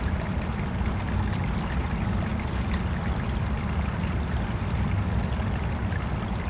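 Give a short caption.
Water trickling and pouring steadily in a small artificial backyard stream, with a steady low rumble underneath.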